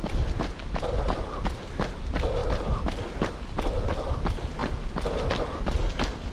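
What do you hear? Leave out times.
A runner's footsteps on a packed dirt forest path, quick and regular.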